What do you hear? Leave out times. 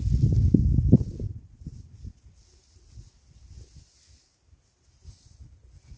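A plastic tarp bundle of dry plant debris being gathered up and handled.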